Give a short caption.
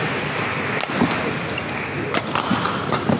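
Badminton rally.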